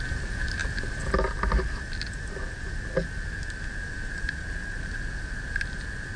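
Muffled underwater ambience heard through a submerged camera: a low rumble with a steady thin whine, and a few soft clicks about one and a half and three seconds in.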